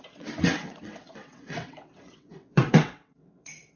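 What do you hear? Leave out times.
Kitchen clatter: a string of separate clinks and taps from spoons, a plastic spice box and a pressure cooker pot as spices are added to sambar.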